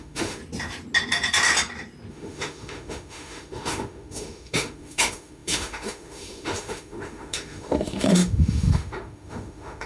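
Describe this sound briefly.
Handling noise from a covered camera: scattered clicks, knocks and rustles.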